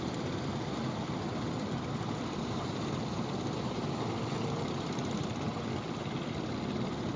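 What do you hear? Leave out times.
A steady low rumble of strong wind and rough surf, mixed with the engines of fishing boats running out through the waves.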